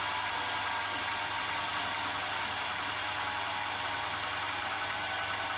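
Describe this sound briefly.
Dynamic balancing machine spinning a Ducati M900 flywheel to measure its imbalance: a steady mechanical whir whose tones slowly fall in pitch while it gradually grows a little quieter.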